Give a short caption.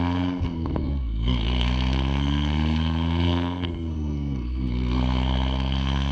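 Exhaust of an Audi S3 8Y's turbocharged 2.0-litre four-cylinder, with a DBV2 4-inch downpipe and the stock muffler, driving through a tunnel.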